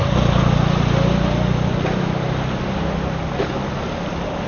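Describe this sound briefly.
Outdoor waterside ambience: steady wind and water noise.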